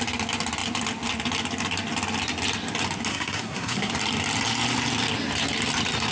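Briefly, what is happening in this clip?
Super Stock drag car's V8 engine, a first-generation Chevrolet Camaro, at the starting line.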